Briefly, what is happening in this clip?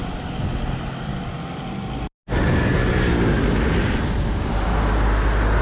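Wind rushing over the microphone of a camera on a moving bicycle, with the engines of passing motor scooters and traffic running underneath.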